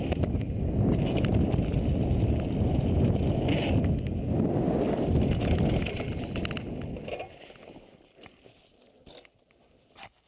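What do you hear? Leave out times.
Mountain bike descending a dirt trail at speed: wind rushing over the action camera's microphone together with the tyres rumbling over the ground, with occasional sharp knocks from bumps.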